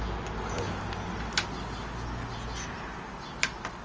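Light clicks of metal barbecue utensils, tongs and wire grill baskets, being handled: three short ticks about two seconds apart, over a low steady hum.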